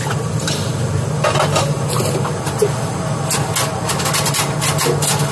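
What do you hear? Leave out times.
Steel kitchen pots and utensils being handled, clinking and knocking.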